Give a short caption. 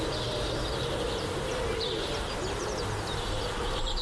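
Morning nature ambience of birds calling.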